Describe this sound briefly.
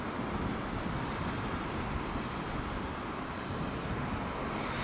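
Aircraft towing tractor's engine running steadily as it pulls an airliner along the taxiway.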